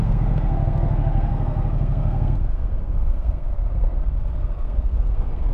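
Motorcycle engine running under way, a steady low rumble of close-set firing pulses; the sound changes abruptly about two and a half seconds in.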